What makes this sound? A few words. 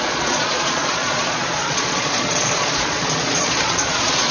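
vacuum cleaner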